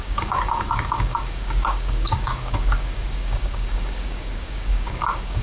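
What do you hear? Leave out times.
Computer keyboard being typed on in about four short bursts of key clicks with pauses between, over a low steady hum.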